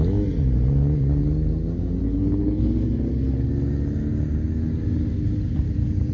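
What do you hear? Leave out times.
Motorcycles riding past one after another as they pull away, their engines running loud and accelerating.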